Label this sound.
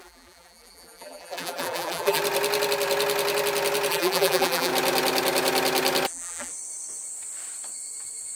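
sewing machine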